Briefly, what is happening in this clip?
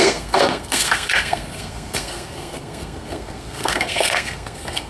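Hand-cranked Xyron adhesive machine drawing paper through its rollers and laying adhesive on the back: clicking and rustling of the crank, rollers and paper in short bursts.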